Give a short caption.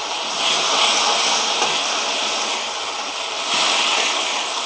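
Chilli chicken sizzling in a wok as a metal spatula stirs and tosses it in its freshly added arrowroot-slurry sauce, a steady frying hiss with scattered sharp clicks of the spatula against the pan.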